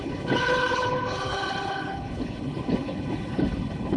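Class 31 diesel locomotive's two-tone horn sounding a higher note, then a lower one, for about a second and a half. Under it the carriage rumbles along, its wheels clacking over rail joints.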